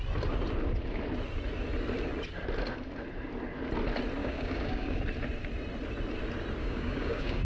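Mountain bike rolling fast down a dirt trail: a steady rush of tyre noise and wind buffeting the mic, broken by sharp clattering knocks as the bike hits bumps, about four times, including once under half a second in, twice around three and a half seconds in and once near the end.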